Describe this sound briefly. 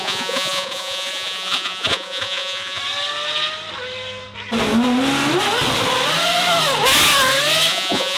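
Pagani Huayra R's naturally aspirated V12 with unrestricted exhaust accelerating hard from a standing start, its pitch climbing steeply and dropping back at each upshift.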